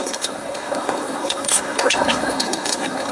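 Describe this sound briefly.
Irregular light metallic clinks and rattles of metal parts and tools being handled while fitting an outboard motor's powerhead and midsection together.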